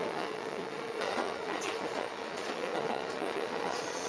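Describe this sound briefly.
Inside a Kintetsu 8600-series electric train car running uphill under power: a steady whine over the rumble of the running gear, with scattered clicks of the wheels over rail joints.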